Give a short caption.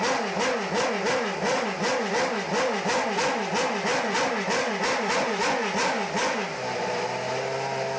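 A Mercedes Formula 1 car's V8 engine is being warmed up in the garage.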